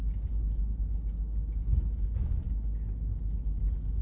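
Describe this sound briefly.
Steady low rumble of engine and tyre noise inside a car's cabin as it is driven slowly along a road.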